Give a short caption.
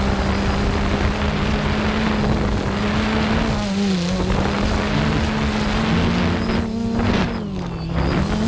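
Steady hum of the motor and propeller of the small aircraft carrying the camera, over a constant rushing noise. Its pitch dips briefly and recovers several times.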